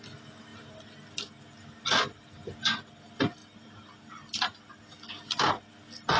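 Protective backing sheet being peeled by hand off a CNC-cut plastic logo plate: a run of about eight short, uneven crackles and rips. The sheet has partly stuck to the plate from heat.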